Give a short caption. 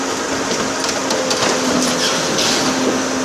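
Volvo EC750E high-reach demolition excavator working, its machinery running with a whine that breaks on and off, as its demolition shear crushes a brick wall.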